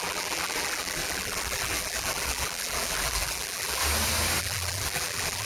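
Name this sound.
hiss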